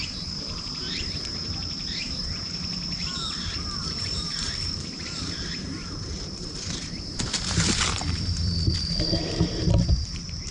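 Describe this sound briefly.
Woodland insect drone: a steady high-pitched buzz.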